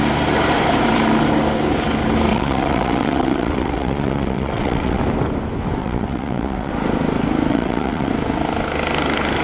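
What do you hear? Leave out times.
Medical helicopter running on the pad and lifting off: steady rotor drone with turbine whine.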